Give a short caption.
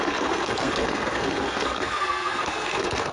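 Tamiya Clodbuster radio-controlled camera truck setting off over snow.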